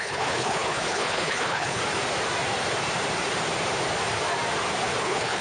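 Waterfall and white-water rapids rushing in a loud, steady roar, with crowd voices and a faint shout near the start.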